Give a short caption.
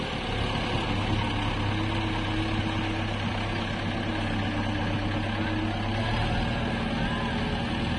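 JCB 3DX backhoe loader's diesel engine running steadily, its speed stepping up and down several times as the machine works and drives.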